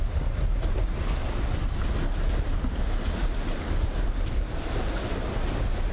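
Wind buffeting the microphone over a steady wash of breaking surf and the spray of a Contender center-console boat with twin Yamaha 300 outboards running through rough chop.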